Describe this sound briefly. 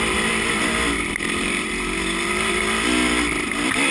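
Dirt bike engine running under way, its pitch rising and falling again and again with the throttle. Scattered sharp clicks run through it.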